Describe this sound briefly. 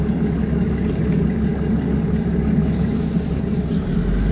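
Diesel railcar's engines running steadily as it stands at a station platform.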